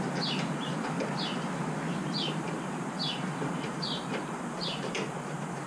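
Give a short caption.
A small bird chirping over and over.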